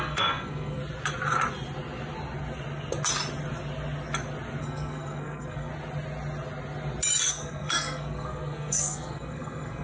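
Metal utensils clinking and tapping against a stainless steel mixing bowl and a ceramic dish, a scatter of separate clinks with a short scrape about 7 seconds in, over a steady low hum.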